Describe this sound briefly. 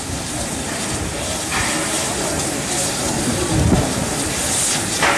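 GWR 2-8-0 steam locomotive 3850 hissing steam steadily.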